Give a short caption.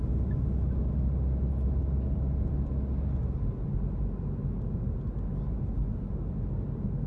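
Steady low rumble of a car driving, from road and engine noise.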